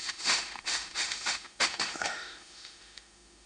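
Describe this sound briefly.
Nylon tent fabric and stuff sack rustling and crinkling as they are handled, with several sharp crackles.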